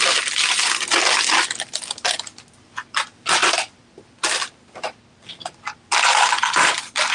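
Rustling and crinkling of small plastic jewelry bags as the pieces are rummaged through and handled, in irregular bursts that thin out in the middle and grow louder again near the end.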